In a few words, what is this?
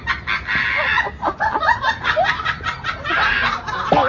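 laughter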